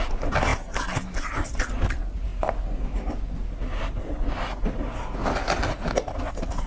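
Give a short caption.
Close-miked chewing of soft, powdery frozen ice: a run of quick, crisp crunches, bite after bite.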